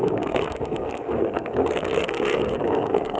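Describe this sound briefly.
Steady rolling noise of a bicycle ride on city pavement, picked up by a bike-mounted camera: tyre hum with the rattle of the bike and mount.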